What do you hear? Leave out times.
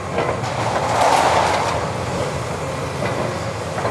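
Cat 329E hydraulic excavator's diesel engine running under load while its demolition crusher jaws bite into and tear at a concrete-block and steel building, with scattered cracks, crunches and metal clanks of breaking masonry and debris.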